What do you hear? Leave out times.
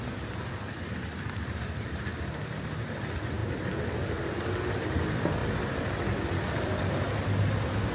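Wet street traffic: a steady hiss of rain and tyres on wet road.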